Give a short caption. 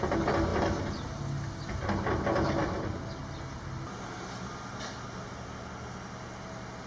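Motor vehicle rumble.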